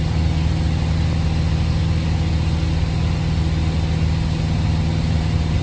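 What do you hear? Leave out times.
Piston engine and propeller of a single-engine light aircraft droning steadily, heard inside the cockpit, running at reduced power on approach to land.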